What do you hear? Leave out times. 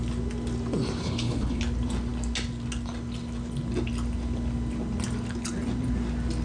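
Close-miked eating sounds: wet chewing and crunching of a taco salad topped with Flamin' Hot Doritos, with scattered sharp clicks of a utensil against the dish. A steady low hum runs underneath.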